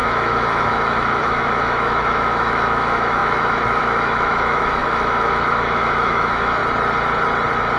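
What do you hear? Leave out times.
Cub Cadet garden tractor's engine running at a steady speed, with no change in pitch or level.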